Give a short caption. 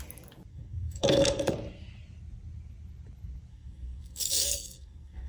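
Scattered knocks and clatters of food pieces being dropped into a plastic blender jar on a countertop.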